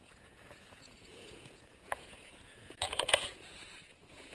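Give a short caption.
Rustling and handling noise as a mushroom picker moves over the forest floor through leafy undergrowth.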